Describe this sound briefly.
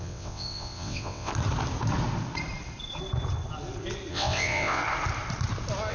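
Handball game play on a wooden sports-hall floor: a ball bouncing and being caught, with running footsteps and short, high squeaks of trainers. A few sharp impacts stand out.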